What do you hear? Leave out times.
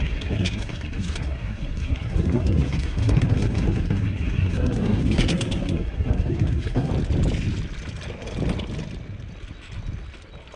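Mountain bike rolling down a rough dirt and gravel track: the tyres crunch over stones and the bike rattles on the bumps, over a low rumble of wind on the microphone.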